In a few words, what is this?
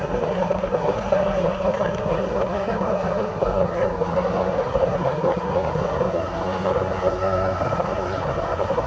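drone motor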